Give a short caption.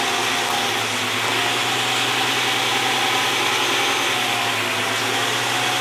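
2004 Nissan Xterra SE's V6 engine idling steadily, heard close to the exhaust, just after a start-up that left it blowing heavy white smoke and set a cylinder 6 misfire code.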